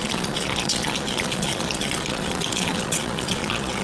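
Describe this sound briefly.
Siberian husky licking and smacking peanut butter off a plastic spoon.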